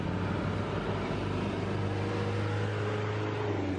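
Motor vehicle engine running close by on the road, a steady low hum whose pitch drops slightly near the end, over general traffic noise.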